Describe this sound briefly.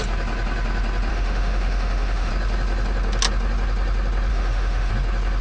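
Ford 7.3L Power Stroke V8 turbo-diesel idling just after a slow cold start, heard from inside the cab.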